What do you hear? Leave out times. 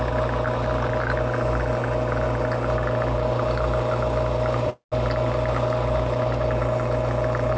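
Espresso machine pump humming steadily while an espresso shot extracts, pushing water through the coffee puck.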